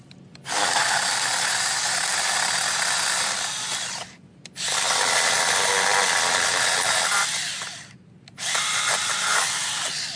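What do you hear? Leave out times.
Electric power saw cutting a log in stop-start runs.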